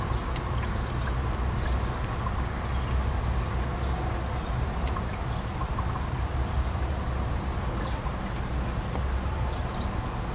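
Motor oil pouring slowly from a plastic bottle through a plastic funnel into the engine's oil filler, heard faintly over a steady low outdoor rumble with scattered faint chirps.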